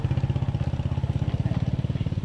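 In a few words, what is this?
engine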